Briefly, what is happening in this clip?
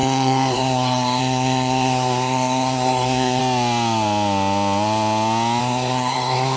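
Small two-stroke engine of a Craftsman chainsaw running hard, its engine speed sagging and picking back up several times. It is being run on straight gas with no oil mixed in and no air filter, and has sawdust in it and smoke coming from the carburetor.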